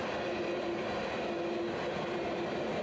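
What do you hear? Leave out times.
Freight train cars rolling past close by: a loud, steady rumble of steel wheels on rail, with a low hum that comes and goes.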